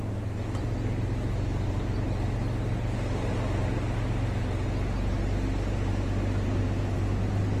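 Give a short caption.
A steady low motor drone with an even wash of outdoor noise above it, unchanging throughout.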